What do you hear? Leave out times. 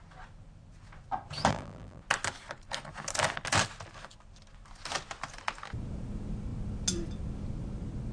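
Plastic film on a supermarket tray of sliced pork being peeled and torn open.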